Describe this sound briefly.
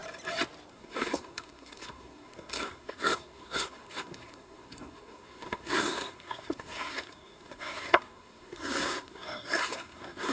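Hand work on wood.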